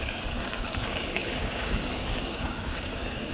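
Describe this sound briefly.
Wind rushing over a helmet- or body-mounted camera's microphone as a mountain bike rolls down a dirt trail: a steady rumble of tyres on the ground.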